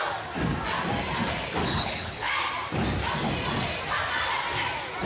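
A ball bouncing on a hard floor in a few irregular thuds, over a crowd of spectators talking and shouting.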